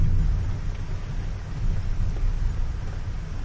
Light rain, wind and thunders 02
Summertime, light rain with heavy drops on the roof, light wind and distance thunders. Recorded with Neumann KM183 + Schneider Disc + Sound Devices Mix Pre 10 II.
rain, lightning, wind